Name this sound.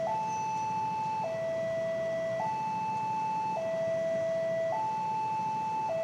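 crossing alarm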